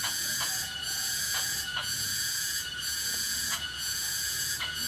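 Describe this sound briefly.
Outdoor insect chorus.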